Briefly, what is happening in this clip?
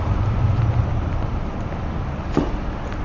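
A road vehicle passes close by in the street.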